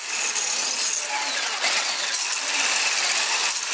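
Hand-held immersion blender running steadily in a stainless steel pot, whipping crepe batter of milk, sugar and eggs to a froth.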